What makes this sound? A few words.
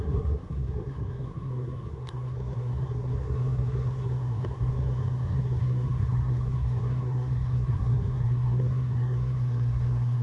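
car engine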